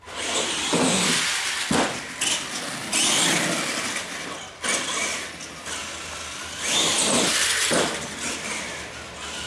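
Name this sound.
RC truck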